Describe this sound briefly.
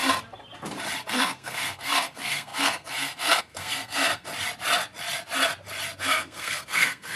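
Homemade hand saw.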